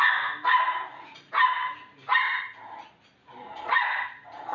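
Small dog, a Shih Tzu, barking: six short barks in three rough pairs.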